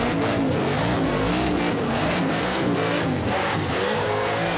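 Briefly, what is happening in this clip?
Supercharged burnout cars' engines revving hard, with their pitch swinging up and down as the rear tyres spin in smoky burnouts.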